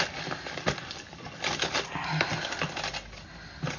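Soft rustling and crinkling as a ribbon is untied from a cardboard gift box and the packaging is handled, with a few light clicks and taps.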